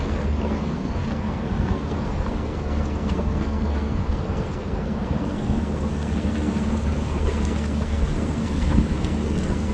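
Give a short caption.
Outboard motor running at a steady speed as a small metal boat moves under way, with water rushing past the hull.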